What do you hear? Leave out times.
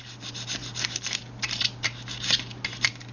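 Snap-off utility knife cutting and scraping through styrofoam (expanded polystyrene) in quick, irregular scraping strokes, over a low steady hum.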